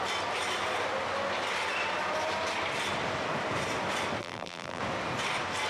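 Balfour Beatty track laying machine at work: steady machinery noise with irregular metallic clanks and rattles, about two a second, over a faint steady whine.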